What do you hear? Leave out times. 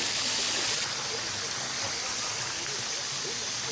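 Shallow mountain stream running over rocks, a steady rushing of water.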